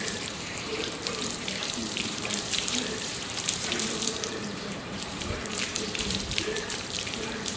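Water from a garden hose splashing onto a motorcycle and running off it, with many small splashes as the bodywork is scrubbed with a sponge.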